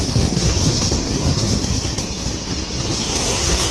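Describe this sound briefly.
Ocean surf washing steadily, with wind buffeting the microphone.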